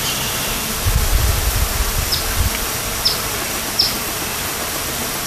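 Swarm of honey bees buzzing around a hummingbird feeder. A few short, high, falling chirps stand out over the buzz in the second half, and a low rumble comes and goes in the first half.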